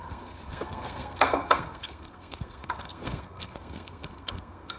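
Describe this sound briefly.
Eating sounds: instant noodles slurped and chewed, with chopsticks clicking and scraping on ceramic bowls and the pan.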